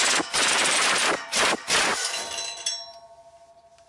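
Impact wrench hammering on the F-150's factory exhaust bolts with a 14 mm socket, breaking them loose in four short bursts over about two seconds. A fading ringing tone follows after the last burst.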